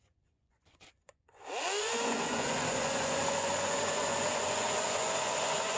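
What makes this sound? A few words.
chainsaw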